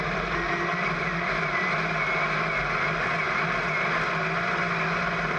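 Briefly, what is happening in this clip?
Super Saloon speedway car's V8 engine running hard at racing speed, heard from inside the cockpit as a loud, steady drone with road and wind noise, and a faint high whine wavering in and out.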